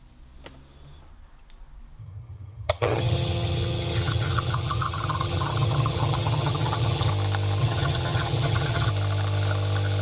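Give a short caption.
Single-cup pod coffee maker brewing.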